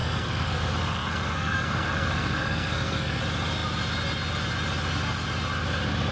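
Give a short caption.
Vertical band sawmill running, its belt-driven blade sawing lengthwise through a large log: a steady machine hum under a dense hiss of the blade in the wood.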